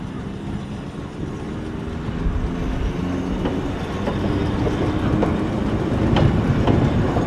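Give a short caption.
Kurihara Electric Railway electric railcar pulling through.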